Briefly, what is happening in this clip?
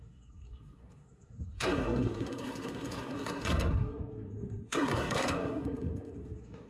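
A low rumble fading away.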